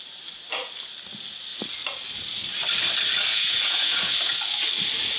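A kitchen knife knocks a few times on a wooden cutting board while halving black olives, over a faint sizzle. About two and a half seconds in, the sizzle of two cod fillets sautéing in olive oil in a skillet comes up loud and steady.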